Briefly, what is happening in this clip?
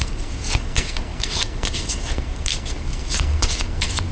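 A deck of tarot cards being shuffled by hand.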